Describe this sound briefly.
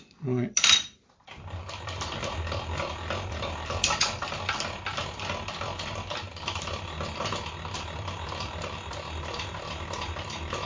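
Two sharp metallic knocks.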